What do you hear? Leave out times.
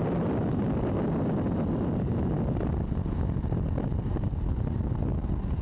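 Suzuki GSX-R1000 K4's inline-four engine running at speed under heavy wind rush on the bike.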